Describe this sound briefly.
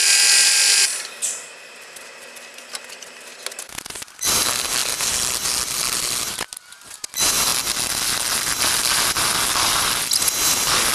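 Wood lathe turning a gnarled root.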